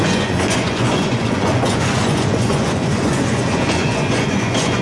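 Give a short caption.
Loaded freight flatcars rolling past close by: a steady rumble of steel wheels on rail, with the clickety-clack of wheels passing over rail joints.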